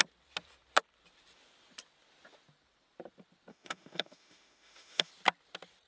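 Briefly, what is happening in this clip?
Sharp wooden clacks and knocks from a wooden skewer-maker box and its lid being handled and set in place, in two bunches.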